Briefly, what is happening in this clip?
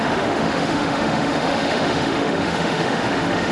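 Mil Mi-8MTV-1 helicopter running steadily on the ground, its twin turboshaft engines and turning main rotor making a loud, even mix of engine tones and rotor beat.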